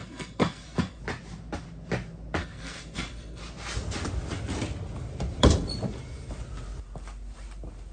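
Footsteps and small knocks in a small metal-walled room, then a metal-framed glass door pulled shut with one loud bang a little past the middle.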